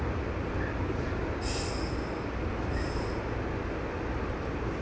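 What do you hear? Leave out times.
JR West 103 series electric train running along the line: a steady rumble of wheels on rail.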